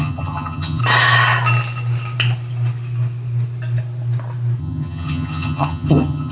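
Someone drinking juice from a glass, then setting the glass down on the table with a sharp knock about five and a half seconds in, the loudest sound. A steady low hum runs underneath.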